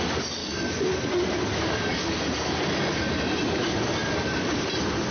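Covered hopper cars of a freight train rolling past: a steady rumble and clatter of steel wheels on the rails, with a few brief, faint high wheel squeals.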